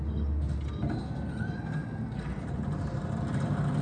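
Steady low mechanical drone, with a faint thin tone rising and falling briefly about a second in.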